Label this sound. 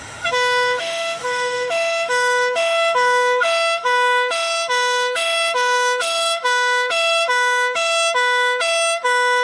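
siren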